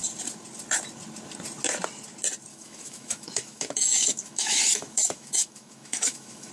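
Metal fork scraping and tapping as chopped tomatoes are pushed off a wooden cutting board into a bowl: scattered clicks and knocks, with short scraping rustles about four seconds in.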